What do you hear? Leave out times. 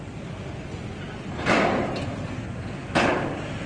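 Diesel pile hammer on a crane driving a pile.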